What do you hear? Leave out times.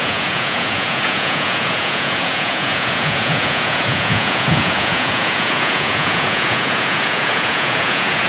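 Waterfall and water spilling over rocks: a steady, loud rush that does not let up. A few short low bumps break through it here and there.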